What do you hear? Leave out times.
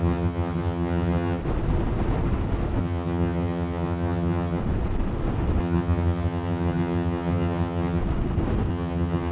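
Wind buffeting the microphone over the engine of a 2020 Yamaha YZF-R6 sport bike, its 600 cc inline-four running at a steady speed under way. The level stays even, with no revs rising or falling.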